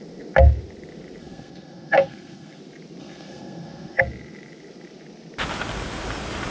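Three sharp knocks, about a second and a half to two seconds apart, the first the loudest.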